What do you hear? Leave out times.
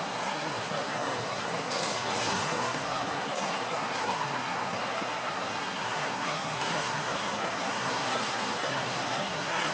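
Steady hum of distant road traffic, with a few faint short high sounds over it.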